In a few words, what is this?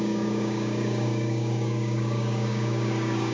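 diesel generator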